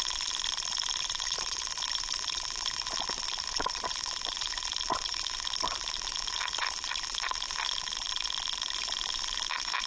Suvernai, Lithuania, underwater
Underwater activity. Over water kids are heard as well:)